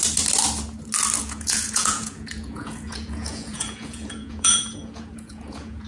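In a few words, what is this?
puri shell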